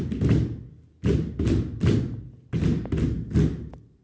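Group of performers stamping bare feet on a stage floor in unison, heavy thuds in a repeating rhythm of three quick beats and a short pause.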